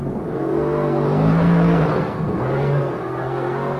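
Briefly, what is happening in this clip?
Racing engine being revved: a few quick blips up and down, a longer climb and drop in pitch.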